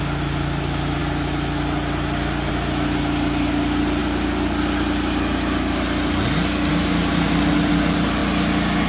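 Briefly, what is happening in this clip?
Gas engine of a Wood-Mizer LT15GO portable band sawmill running steadily as the saw head is pushed along a log, cutting a board.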